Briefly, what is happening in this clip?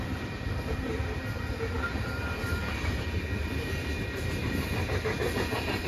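Freight train of coal gondola cars rolling past at close range: a steady rumble of steel wheels on rail.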